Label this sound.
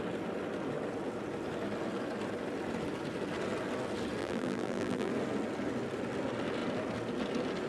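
toy train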